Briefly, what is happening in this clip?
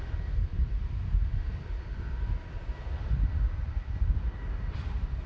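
Boeing 737-700's CFM56-7B turbofan engines running as the airliner rolls along the runway: a steady low rumble with a faint high whine over it.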